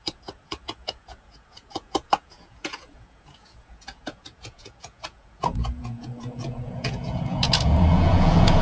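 A paper die-cut dabbed against an ink pad to ink its edges: a run of light, irregular taps, about three or four a second. About five and a half seconds in, a steady motor hum starts and builds over a couple of seconds, becoming the loudest sound.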